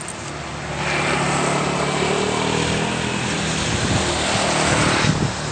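An engine running past unseen: its sound swells about a second in, holds with a slightly falling pitch, then drops off suddenly about five seconds in.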